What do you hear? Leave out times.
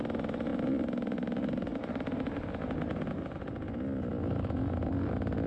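Trail dirt bike engine heard from the rider's helmet, running hard along a dirt track with the revs rising and falling as the throttle is worked.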